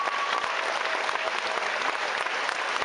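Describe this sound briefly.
Audience applauding steadily, a dense crackle of many hands clapping, as a sung performance ends.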